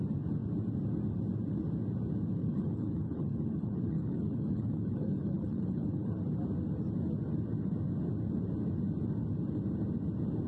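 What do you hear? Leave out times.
Cabin noise of a Boeing 737-800 climbing out after takeoff: a steady, low-pitched noise from its CFM56-7B engines and the airflow, heard inside the cabin.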